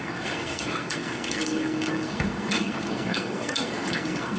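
A metal fork clicking and scraping against a ceramic plate while spaghetti is twirled, a few sharp clinks with the loudest nearly three seconds in.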